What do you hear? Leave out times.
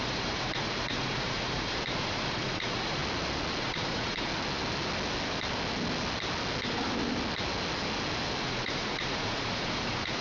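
iPhone 4 on-screen keyboard key clicks: about sixteen short, high ticks at uneven intervals as text is typed.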